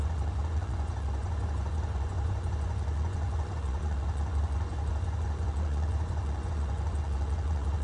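Military helicopters running: the turning rotor and turbines of an AH-64 Apache on the ground close by, with a CH-47 Chinook hovering in the background. A loud, steady low rumble with a steady tone above it.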